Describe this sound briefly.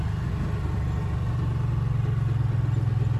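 Engine of a side-by-side utility vehicle running steadily, heard from its seat.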